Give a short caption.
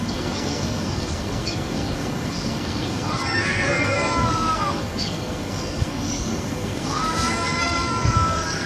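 Two cats yowling at each other in a standoff.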